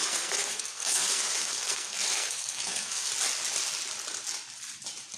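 Baking paper crinkling and rustling as it is folded and twisted closed around a fish fillet into a parcel; the rustle is irregular and fades toward the end.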